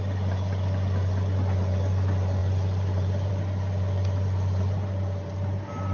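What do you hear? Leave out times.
John Deere 750J-II crawler dozer's diesel engine running steadily as it works.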